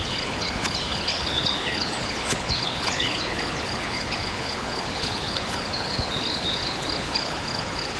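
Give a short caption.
Outdoor natural ambience: a high, rapid, evenly pulsing note runs on with a few short breaks, over a steady hiss, with scattered brief bird chirps and a few faint clicks.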